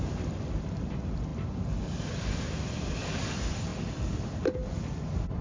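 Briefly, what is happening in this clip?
Hot oil tadka of fried onions, garlic and green and dried red chillies poured from a wok into a large pot of dal, sizzling loudly in two surges.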